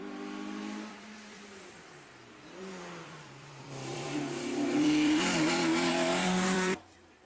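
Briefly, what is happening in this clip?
Rally car engine coming up to and through a tight bend, its note wavering up and down with the throttle as it gets louder.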